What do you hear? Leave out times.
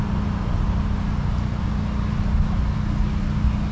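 Outdoor ambience with a steady low mechanical hum underneath.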